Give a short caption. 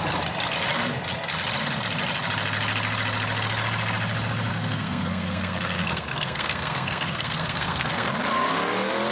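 Rat rod pickup's engine held at high revs in a burnout, its rear tyres spinning and smoking.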